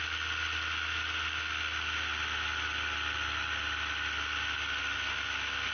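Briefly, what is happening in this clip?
Paramotor engine and propeller running steadily in flight.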